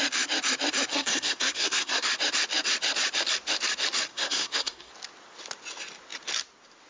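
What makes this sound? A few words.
camp stove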